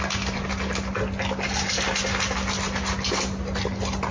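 A Bernese mountain dog eating dry kibble from a stainless steel bowl: a quick, uneven run of crunches and clinks as he chews and noses the food against the metal.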